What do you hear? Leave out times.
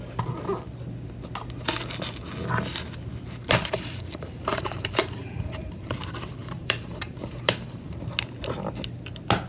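Cardboard and clear plastic packaging of a die-cast model's window box being worked open by hand: irregular sharp clicks and snaps with some tearing and crinkling.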